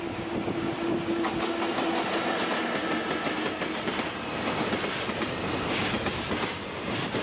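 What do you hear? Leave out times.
An EF64 electric locomotive hauling a long freight train of container and tank wagons past.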